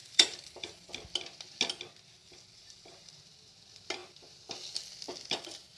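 Metal spatula scraping and knocking against a kadai in irregular strokes as sliced onions are stirred, over a light sizzle of the onions frying in oil. The onions are browning toward caramelized.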